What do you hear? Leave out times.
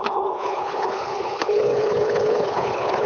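Electric motor and gearbox of a Huina RC dump truck whining steadily.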